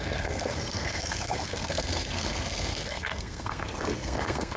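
Water pouring and dripping off a bicycle wheel as it is hauled up out of a river on a magnet-fishing rope. About three seconds in comes a sharp knock, then a few lighter clatters, as the wheel comes up over the bank's metal railing.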